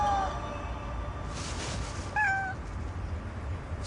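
A domestic cat meows once, a short call a little over halfway through.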